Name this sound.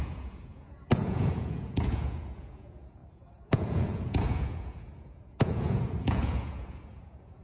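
fireworks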